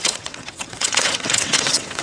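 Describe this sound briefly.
Hands kneading and stretching a large lump of foam-bead butter slime on paper: irregular crackling and popping.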